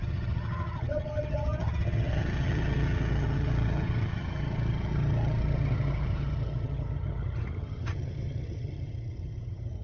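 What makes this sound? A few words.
motorbike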